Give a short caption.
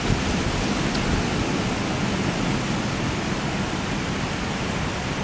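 Wind rushing through pine trees.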